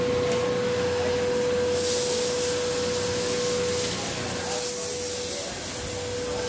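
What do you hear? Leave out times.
Octane thread-sucking machine running: its vacuum motor gives a steady rush of air with a steady mid-pitched hum as the nozzle sucks loose threads off stitched garments and cuts them.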